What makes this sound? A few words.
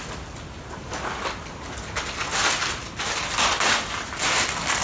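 bag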